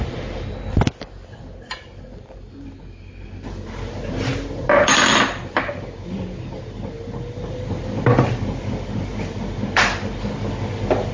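Dishes and utensils being handled on a kitchen counter: a sharp knock about half a second in, a scraping rattle lasting about a second midway, and two more knocks later.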